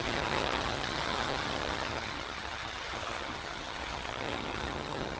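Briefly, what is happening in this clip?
Ocean waves breaking and washing up on a sandy beach.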